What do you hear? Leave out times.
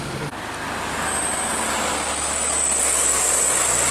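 Road traffic.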